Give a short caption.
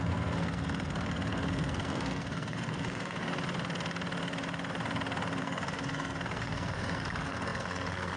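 A large group of military helicopters hover-taxiing low in formation, with blue Enstrom TH-480B trainers in front: a steady, unbroken blend of rotor thrum and turbine engine noise.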